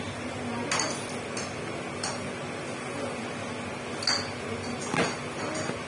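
Small cardboard parcel being handled and turned over in the hands: a few light taps and knocks, the loudest a sharp knock about four and a half seconds in.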